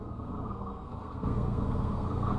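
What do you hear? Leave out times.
Suzuki outboard motor running steadily, pushing the skiff along.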